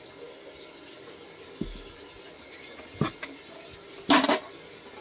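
Aluminium idli maker being taken out of its cardboard box and its idli plate handled: a dull knock, a sharp click, then the loudest sound, a brief metallic clatter, near the end.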